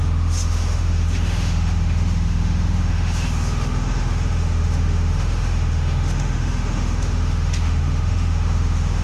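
Fishing boat's on-board engine running steadily with a deep, even drone, with a few light clicks and knocks from handling the fishing line over the wooden gunwale.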